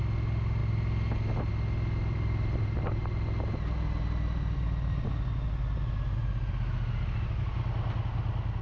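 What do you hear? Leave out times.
Triumph Street Twin's 900 cc parallel-twin engine and exhaust, heard from the rider's chest while riding.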